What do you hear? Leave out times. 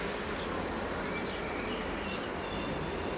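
Small-town summer ambience.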